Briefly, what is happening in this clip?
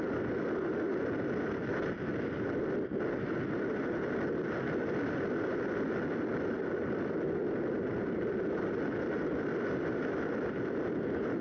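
Loud, steady rush of airflow over an action camera mounted on a ParkZone Radian Pro RC glider in flight.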